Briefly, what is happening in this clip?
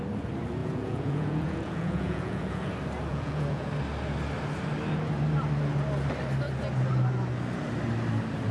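A motor vehicle's engine running steadily close by, its low hum shifting in pitch a few times, over street traffic noise, with people talking.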